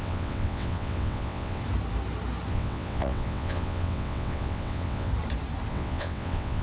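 Four short clinks over about three seconds, the last the loudest: a clear filling tube knocking against its metal pan as it is handled. A steady low hum runs underneath.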